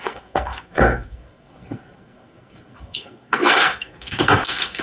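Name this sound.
shrink wrap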